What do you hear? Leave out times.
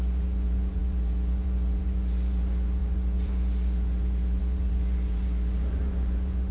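Steady electrical mains hum, a low buzz with a ladder of fainter overtones, unchanging throughout.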